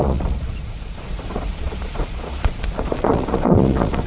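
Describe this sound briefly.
Seismometer recording of aftershocks of the 1952 California earthquake, played back speeded up so the ground motion can be heard: a series of deep thuds.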